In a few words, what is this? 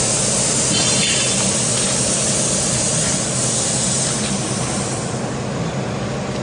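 plasma cutter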